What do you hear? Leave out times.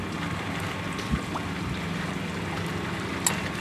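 River water lapping against a small boat's hull, with wind and a steady low hum underneath.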